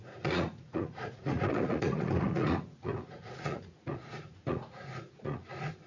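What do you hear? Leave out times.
Drawknife pulled along a cherry stick, peeling off the bark in separate scraping strokes with pauses between them.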